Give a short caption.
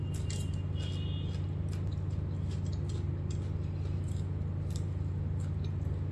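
A steady low electrical hum under scattered small clicks and crunches: rice picked by hand from a steel plate and chewed.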